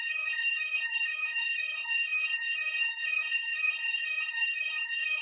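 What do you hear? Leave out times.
Fire alarm sounders of a Hochiki ESP addressable system in full alarm after a smoke detector was set off with aerosol test smoke: a steady high tone together with a rapidly alternating two-note tone.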